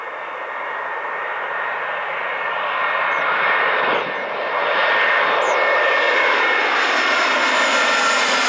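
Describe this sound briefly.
An easyJet Airbus A319 on final approach passes low overhead: its jet engine noise swells to loud with a high whine falling in pitch.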